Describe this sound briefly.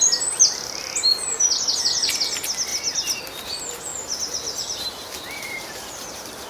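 Songbirds singing in the morning chorus.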